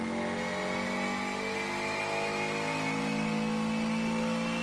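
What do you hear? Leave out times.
Turbocharged 2.5-litre flat-four of a Subaru Legacy GT running full-throttle pulls on a chassis dyno during tuning.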